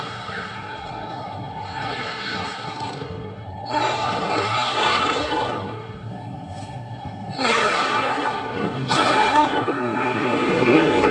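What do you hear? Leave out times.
Passenger train's locomotive horn sounding several long multi-tone blasts over a level crossing's alternating two-tone warning alarm.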